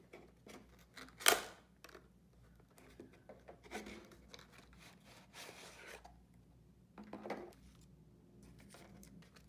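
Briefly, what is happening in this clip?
Unboxing sounds: hands handling a cardboard hard-drive box and its clear plastic tray.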